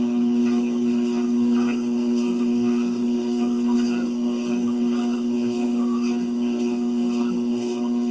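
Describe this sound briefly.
Electric treadmill running at a steady speed: a constant low hum from its motor, with faint, irregular footfalls on the moving belt.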